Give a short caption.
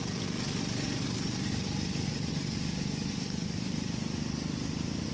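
Steady outdoor background noise.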